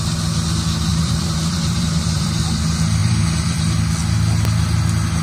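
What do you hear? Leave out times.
An RK 55 tractor's engine running steadily under load while driving an IBEX TS51C drum mower through hay, heard from across the field as a low rumble.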